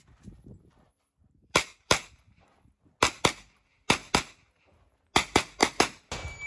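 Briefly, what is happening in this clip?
Shot timer's start beep.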